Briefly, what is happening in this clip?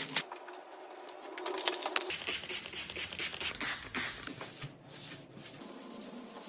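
Close-up desk cleaning.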